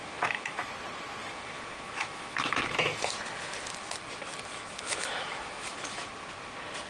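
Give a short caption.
Scattered light clicks, taps and short crinkles of hands working craft materials, a packing-foam disc edged with blue material and a hot glue gun, with quiet room tone between.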